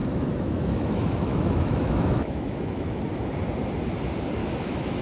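Heavy ocean surf breaking on the shore, a steady rushing noise mixed with wind buffeting the microphone; the sound drops abruptly and a little quieter about two and a half seconds in.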